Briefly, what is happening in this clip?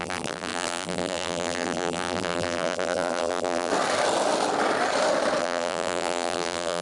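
Skateboard wheels rolling steadily over concrete, a continuous gritty rumble.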